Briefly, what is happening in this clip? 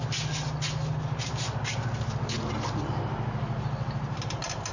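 Stick (arc) welder laying a weld on steel angle iron.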